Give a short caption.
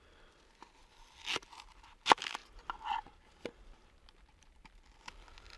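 A knife cutting an onion on a wooden plate and the dry onion skin being peeled off: irregular crisp crunches and tearing sounds.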